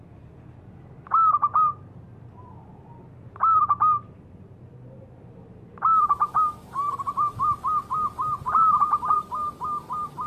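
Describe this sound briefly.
Zebra dove (perkutut) cooing.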